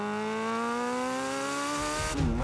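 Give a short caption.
Kawasaki Ninja motorcycle engine in a mid-engine Rover Mini accelerating hard, its pitch climbing steadily.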